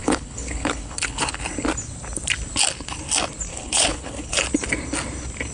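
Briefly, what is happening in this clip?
Close-up chewing of spicy chicken feet and raw green vegetables.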